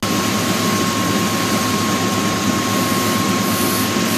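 Steady background hum and hiss with a thin, constant high whine, like a running fan or air-conditioning unit; it drops out for an instant just after it begins.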